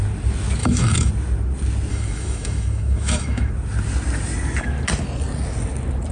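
Pieces of split firewood knocking together as they are stacked upright inside a tandoor: a few sharp wooden clacks, the loudest about four and a half seconds in, over a low steady rumble.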